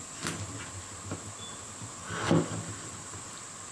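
Large knife cutting through the hard, russeted rind of a fully ripe Little Potato cucumber on a plastic cutting board: a few faint ticks, then one louder cut and knock of the blade about two and a half seconds in.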